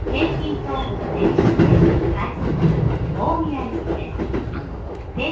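Electric commuter train running, heard from inside the front car: a steady low rumble of wheels on the track, louder for a moment about one and a half seconds in, with people's voices over it.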